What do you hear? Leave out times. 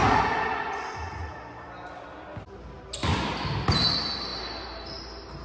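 Volleyball rally on a hardwood gym floor.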